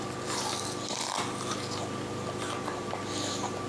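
A toddler biting into a whole green apple, a crisp crunch about a second in, then chewing with a few faint clicks.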